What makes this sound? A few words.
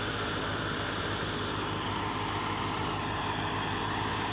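tractor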